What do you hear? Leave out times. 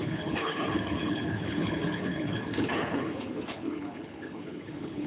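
Metal lathe running as it machines a mild-steel truck rim plate.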